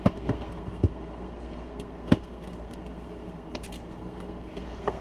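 Small plastic clicks and pops as the center caps of a Yuxin Kylin V2M 3x3 speedcube are pried off with a small screwdriver tip. Scattered sharp clicks, the loudest about two and a half seconds in and a few more near the end, over a faint steady hum.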